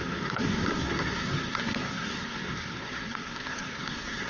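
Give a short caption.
Steady rain falling.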